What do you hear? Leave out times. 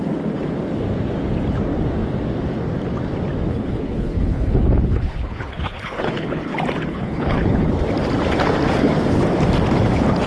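Sea water lapping around a surfboard, with wind on the microphone.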